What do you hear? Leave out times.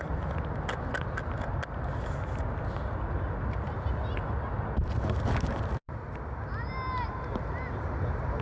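Outdoor youth football match ambience: a steady background rumble.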